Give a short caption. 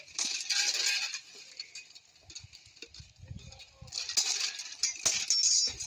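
Steel plate armour clanking and rattling with sharp metallic clangs of weapons striking in armoured sparring.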